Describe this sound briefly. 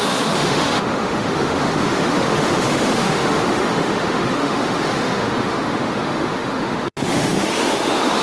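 Heavy storm surf breaking against a sea wall and rocks, a continuous rushing of waves with wind on the microphone.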